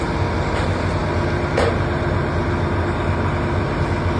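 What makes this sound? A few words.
hum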